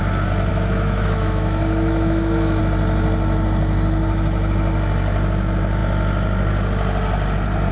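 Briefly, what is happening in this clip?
John Deere 320 skid steer loader's diesel engine running steadily as it drives across the yard: a constant low drone, with a higher tone that comes and goes.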